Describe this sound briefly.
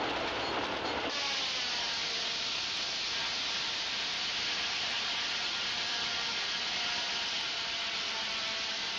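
Old circular sawmill running: the spinning saw blades and the log carriage travelling on its rails as a squared log is fed through.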